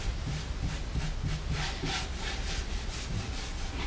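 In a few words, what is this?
paintbrush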